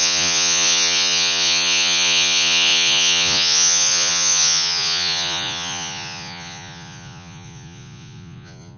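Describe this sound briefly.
An angle grinder cuts into the steel shell of a refrigerator's hermetic compressor.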